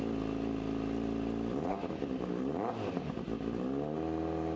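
Kawasaki Z900 inline-four engine idling through an aftermarket slip-on muffler held by hand on the link pipe, blipped twice about one and a half and two and a half seconds in, with revs rising again near the end. This is an exhaust sound test of the silencer.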